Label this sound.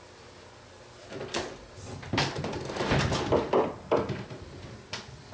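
equipment handling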